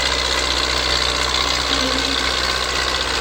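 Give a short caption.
Diesel engines of a Belarus 510 tractor and a Ford 6610 tractor running steadily and hard while the two tractors, hitched together, pull against each other in a tug-of-war.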